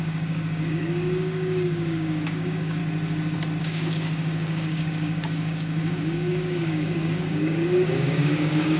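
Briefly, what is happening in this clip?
A steady low hum.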